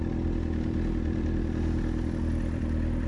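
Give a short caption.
Kawasaki Z750's inline-four through an SC-Project exhaust idling steadily.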